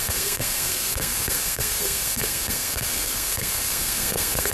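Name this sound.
tapping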